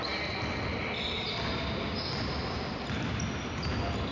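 Basketball court action: sneakers squeaking repeatedly on the gym floor and footsteps as players run, with a basketball bouncing.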